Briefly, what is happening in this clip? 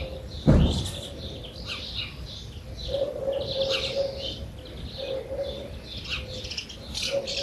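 Small birds chirping and twittering throughout.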